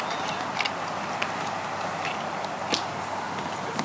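A child's footsteps crossing playground mulch and stepping onto a wooden deck: a few soft, irregular steps, the firmest about three seconds in, over steady outdoor background noise.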